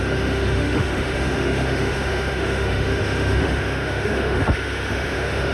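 A motor scooter's small engine runs steadily at cruising speed with road and wind noise, heard from the rider's seat. A single sharp knock comes about four and a half seconds in.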